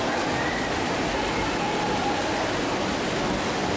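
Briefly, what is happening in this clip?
Many swimmers kicking and splashing across a pool, a steady loud wash of churning water, with faint shouting voices under it.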